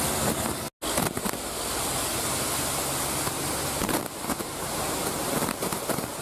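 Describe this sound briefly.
Heavy truck diesel engine running as traffic passes on a wet road, over a hiss of tyres on water.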